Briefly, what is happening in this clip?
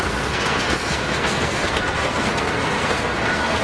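Freight train of tank cars, boxcars and autoracks rolling past, a steady loud noise of steel wheels on rail.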